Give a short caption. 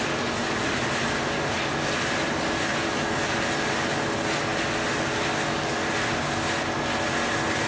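Gas-fired rotating-drum tea fixation machines running: a steady mechanical drone, with a few steady humming tones over a rushing noise.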